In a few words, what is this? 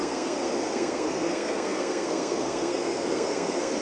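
jet airliner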